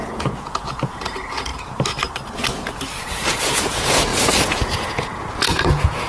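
Handling sounds of a Savage Mark II bolt-action .22 rifle being readied to shoot: small scattered clicks as the magazine is fitted, then a quick cluster of loud metallic clacks about five and a half seconds in.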